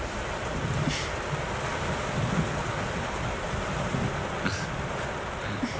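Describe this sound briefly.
Heavy rain pouring down as a loud, even hiss.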